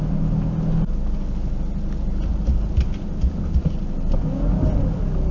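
A motorhome's engine and tyres rumbling low and steady as it rolls at walking pace, heard from inside the cab, with a few light knocks about halfway through.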